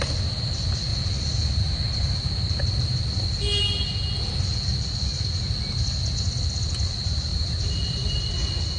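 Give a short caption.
Steady high-pitched insect drone, with a faster pulsing chirr above it, over a constant low rumble.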